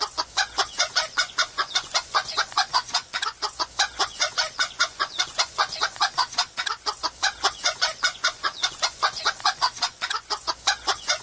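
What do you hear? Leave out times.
Chickens clucking, short rapid clucks in a steady, even rhythm.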